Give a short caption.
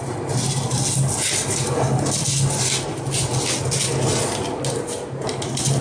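Large steel tailoring scissors cutting through newspaper, a paper pattern being cut out along marked lines: a run of irregular snips with paper handling, over a low steady hum.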